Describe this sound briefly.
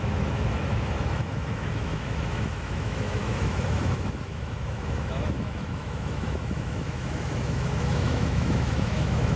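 Classic cars driving slowly past one after another, their engines running with a steady low hum.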